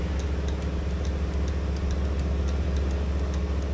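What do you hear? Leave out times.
A small ferry boat's engine running steadily under way, a loud low drone heard from on board, with a faint, regular high ticking over it.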